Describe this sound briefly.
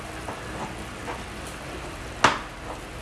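Fork and knife tapping and scraping on a cutting board while shredding boiled chicken.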